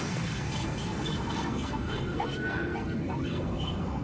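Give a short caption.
Parade motorcycles and moving traffic make a loud, steady rumble with heavy wind noise on the microphone.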